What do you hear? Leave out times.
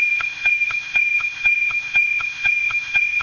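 NOAA-19 weather satellite's APT image signal, FM-demodulated from 137.1 MHz by an RTL-SDR receiver.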